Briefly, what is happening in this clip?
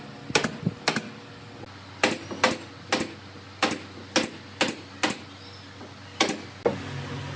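Pneumatic nail gun firing single sharp shots again and again at uneven intervals, fastening pine floorboards into a wooden boat hull, over a steady low hum.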